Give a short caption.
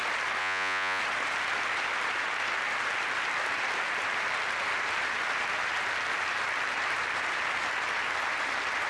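A large audience applauding steadily, many hands clapping at once and holding an even level throughout.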